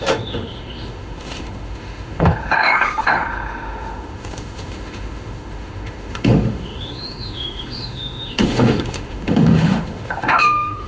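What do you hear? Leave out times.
A metal ladle clinks and knocks against the soup pot and bowl now and then as the soup is dished out, and a couple of the clinks ring briefly. Small birds chirp faintly a few times in the background.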